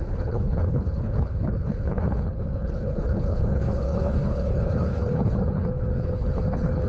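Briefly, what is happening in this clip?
Yamaha 689 cc parallel-twin motorcycle engine running steadily on the road, with wind rushing over the camera microphone.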